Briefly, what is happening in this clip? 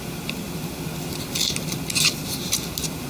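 Metal tweezers ticking and scraping against a phone's plastic frame as double-sided adhesive tape is laid and pressed down over a flex cable: scattered light clicks.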